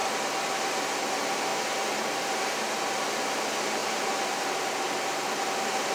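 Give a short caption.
Steady drone of a light aircraft's engine and propeller inside the cockpit, with a steady high hum running through it.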